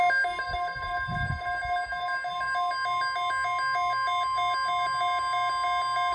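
Weather alert radios sounding a severe thunderstorm watch alert: rapid pulsing beeps over a steady high tone, the NOAA Weather Radio 1050 Hz warning tone. Both stop abruptly together near the end. A brief low thump about a second in.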